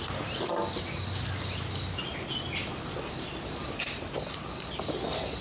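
Outdoor ambience of insects trilling steadily in high, unbroken tones, with a few short clicks and chirps over them.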